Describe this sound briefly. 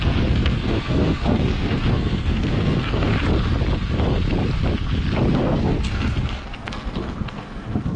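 Wind buffeting the camera's microphone while it moves along a gravel path: a loud, uneven low rumble that surges and eases.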